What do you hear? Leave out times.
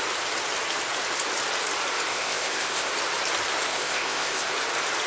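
Steady rain: an even hiss of falling rain with a fine patter of drops, unchanging in level.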